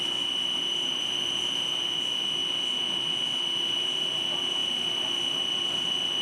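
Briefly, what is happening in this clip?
Snack pellet extruder and its die-face cutter running steadily: a continuous machine drone with a constant high-pitched whine over it.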